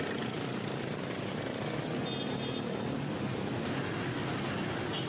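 Steady, dense city street traffic noise: a continuous rush of engines and tyres.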